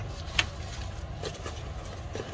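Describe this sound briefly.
Steady low background rumble with scattered light clicks and taps.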